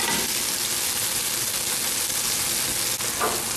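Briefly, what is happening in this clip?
Cottage cheese balls deep-frying in oil in a cast iron skillet.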